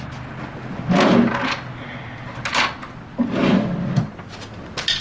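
A bedside-table drawer being slid and rummaged through: two longer scraping, rustling stretches about a second in and past the middle, with sharp clicks and knocks in between and near the end.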